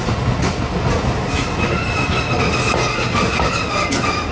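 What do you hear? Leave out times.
Electric commuter train rolling past close by, its wheels clicking irregularly over rail joints.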